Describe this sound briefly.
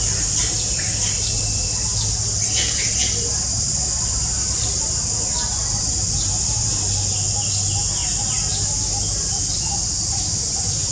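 Steady high-pitched insect drone, like crickets or cicadas.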